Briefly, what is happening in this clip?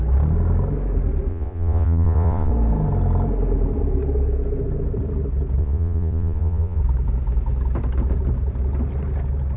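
Off-road 4x4's engine running under load, revving up and down repeatedly as it crawls over rough ground.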